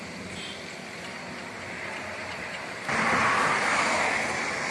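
Steady outdoor roadside noise of traffic, with no distinct events; it gets louder and brighter about three seconds in.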